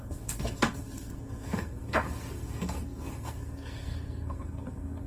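Low steady hum of room tone, broken by a few light clicks and knocks, the clearest within the first two seconds or so.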